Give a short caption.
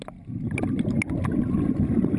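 Scuba diver breathing underwater.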